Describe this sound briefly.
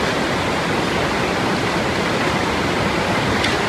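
Whitewater river rapids rushing steadily over rocks.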